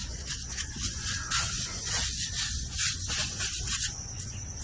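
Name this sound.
straw rustling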